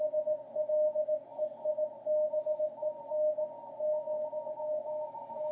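Morse code (CW) signal on the 40 m amateur band coming from a shortwave transceiver's speaker: a single steady beep keyed on and off in dits and dahs, over a constant hiss of band noise in the receiver's narrow passband. It is being received and copied by hand.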